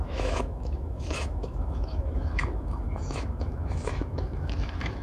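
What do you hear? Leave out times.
A person eating vermicelli noodles close to a clip-on microphone: chewing with frequent small wet clicks and smacks of the mouth at an uneven pace.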